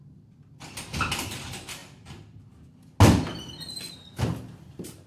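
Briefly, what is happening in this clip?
A door being rattled.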